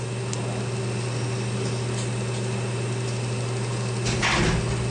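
Steady low electrical hum over room noise, with a brief rustle about four and a half seconds in.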